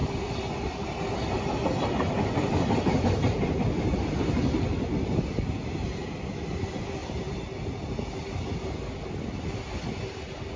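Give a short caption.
Freight train of container wagons rolling past close by at speed, its wheels running steadily on the rails.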